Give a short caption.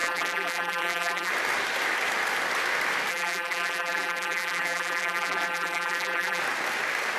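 The last marimba notes ring away.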